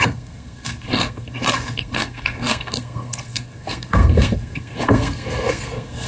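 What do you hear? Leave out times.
A person chewing food close to the microphone: irregular short clicks of biting and chewing.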